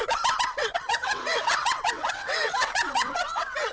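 A person laughing hard and without a break, in quick, high-pitched giggles.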